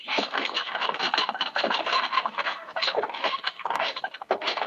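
A cart rattling along as it is pulled by hand, with a dense, irregular clatter that goes on without a break.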